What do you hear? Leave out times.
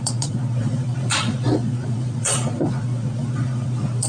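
About a dozen short, sharp, irregularly spaced clicks from working a computer's mouse and keys, over a faint steady low hum.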